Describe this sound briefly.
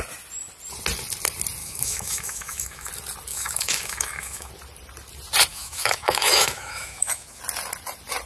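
A cleaver cutting through raw potato and pomegranate: crunching, tearing cuts, with about six sharp knocks as the blade hits the wooden cutting board.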